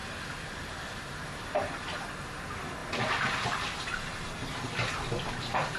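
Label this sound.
water tap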